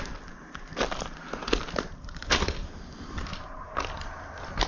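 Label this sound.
footsteps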